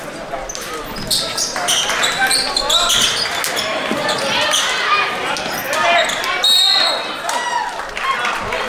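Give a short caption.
Basketball being dribbled on a hardwood gym court, with short sharp bounces, over continuous chatter and calls from players and spectators in the gym.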